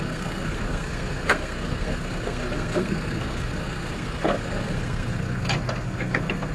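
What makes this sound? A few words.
machinery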